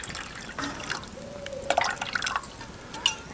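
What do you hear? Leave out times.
Water poured from an insulated bottle into a titanium cook pot: a faint, steady trickle and splash.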